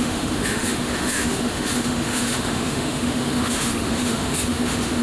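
Felt-tip marker writing on paper: a string of faint, short scratchy strokes as a word is lettered.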